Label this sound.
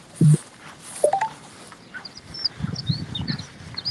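bird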